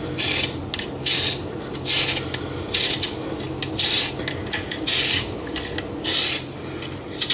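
Cucumber being twisted through a Tupperware Handy Spiralizer with its tagliatelle cone, the blade rasping through the flesh in short strokes about once a second as it cuts cucumber ribbons.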